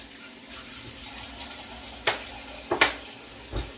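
Kitchen tap running into the sink as a dish is rinsed out, with three clunks of dishes in the second half.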